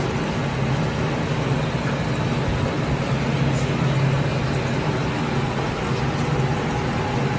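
Steady low mechanical drone with a constant hum, unchanged throughout.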